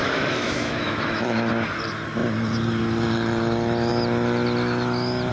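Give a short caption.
Peugeot 106 XSi four-cylinder petrol engine revved hard as the car is driven through a cone course. The engine note climbs and drops repeatedly as the driver accelerates, shifts and lifts.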